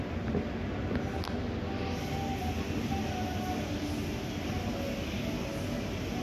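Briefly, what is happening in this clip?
Schneider SE-60 escalator running: a steady low drone from the drive and the moving steps, with a few faint clicks.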